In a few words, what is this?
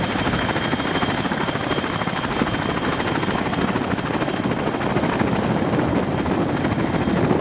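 helicopter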